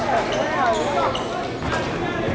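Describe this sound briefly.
Basketball game sound on a hardwood gym court: a ball dribbling, sneakers squeaking in short bursts of play, and players and bench voices calling out, with the echo of a large hall.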